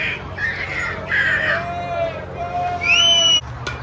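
Spectators at a youth baseball game yelling and cheering after a play, with long, drawn-out shouts and a shrill, high whoop or whistle about three seconds in, the loudest moment, which cuts off suddenly.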